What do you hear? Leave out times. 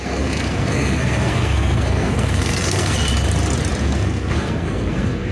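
Container freight train rolling past, a continuous rumble of steel wheels on rail.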